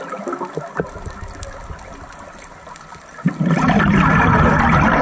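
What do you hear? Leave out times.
Scuba breathing heard underwater.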